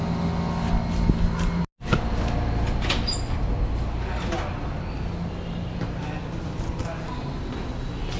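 Steady low background hum and rumble, with a brief break about one and a half seconds in, and a few light clicks later on.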